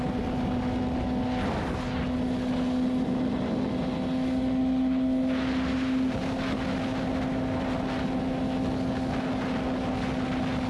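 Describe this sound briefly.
BMW S1000RR's inline-four engine running at steady revs while cruising, with wind rushing past.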